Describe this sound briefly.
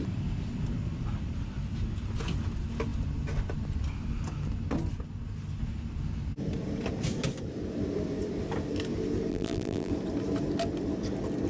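Scattered clicks and rattles of plastic clips, clamps and rubber hoses being handled and pulled loose in a UTV engine bay, over a steady low mechanical hum.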